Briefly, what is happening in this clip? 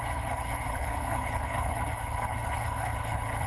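Ural sidecar motorcycle's flat-twin engine running steadily at road speed, with wind rushing over the microphone.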